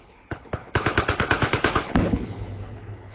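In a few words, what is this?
machine gun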